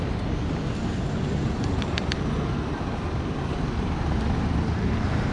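Steady outdoor rumble of street traffic, with three short high chirps about one and a half seconds in.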